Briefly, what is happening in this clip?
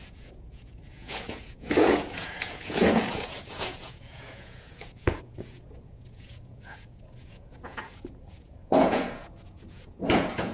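Hand work on a go-kart's rear wheel hub: a long run of light, irregular clicks and scrapes.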